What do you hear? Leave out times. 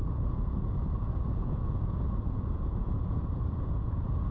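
Steady rush of wind over the microphone from a hang glider's airspeed in flight, with a faint steady tone running through it.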